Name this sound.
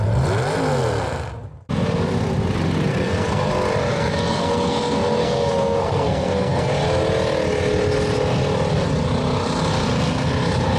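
jeep engine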